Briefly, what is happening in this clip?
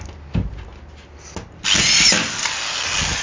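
Corded autofeed screw gun with collated screws driving self-tapping screws through plasterboard into metal GIB rails. A few light knocks come first.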